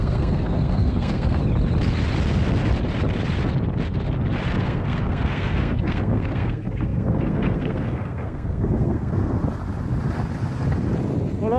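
Wind rushing over the microphone of a camera carried by a skier moving downhill, with skis hissing on the snow. It eases a little and dulls in the last few seconds.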